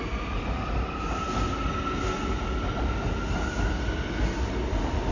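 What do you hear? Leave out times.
New York City Subway C train pulling out of the station and running past: a steady rumble of wheels on rail with repeated clacking.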